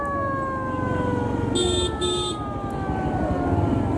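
A vehicle siren sounds with a slowly falling pitch over motorcycle engine and traffic noise. Two short horn beeps come about two seconds in.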